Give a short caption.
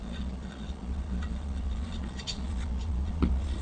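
Metal offset spatula spreading and scraping Swiss meringue buttercream around a layer cake.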